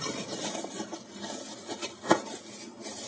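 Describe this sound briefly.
Kitchen handling noise: a thin plastic bag crinkling and rustling as it is handled, with light clatter of bowls.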